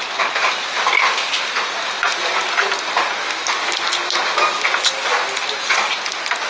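Hand tools and small metal parts clicking and tapping while a motorcycle is being taken apart, over a steady hiss, with the sharpest click about two seconds in.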